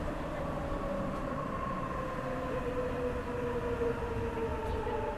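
A Sapporo Municipal Subway 9000 series rubber-tyred train running through the tunnel, heard from inside the car. Its motor whine sounds as two tones that fall slowly in pitch over a steady rumble as the train slows.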